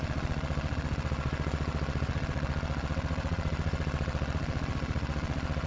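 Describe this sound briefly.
Split-fire 2265 log splitter's gas engine running steadily.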